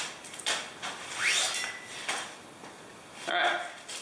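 Ridgeline cord being pulled hand over hand through a carabiner: several quick swishes of cord rubbing over the metal and along the line, each rising in pitch as the pull speeds up, with a few light clicks.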